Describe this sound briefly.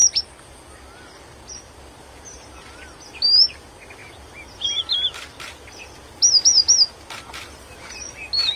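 Red avadavat (strawberry finch) calling.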